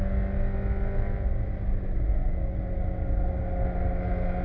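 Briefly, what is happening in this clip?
In-cockpit sound of a 1995 Mazda Miata Spec Miata race car's four-cylinder engine pulling hard at speed, its pitch climbing slowly, with two brief dips along the way. It runs over a heavy rumble of road and wind noise.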